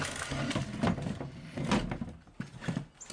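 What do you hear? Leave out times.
A cat scrambling and skidding on a hardwood floor around a wooden chair.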